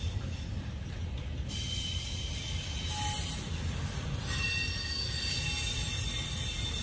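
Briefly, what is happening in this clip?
Double-stack intermodal container cars of a freight train rolling past with a steady heavy rumble of wheels on rail.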